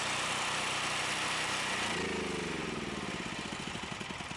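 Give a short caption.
Portable generator engine running at steady speed.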